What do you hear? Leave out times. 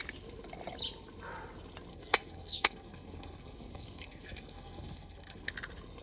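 Eggs cracked against a knife edge and dropped into a ceramic bowl: scattered taps and shell clicks.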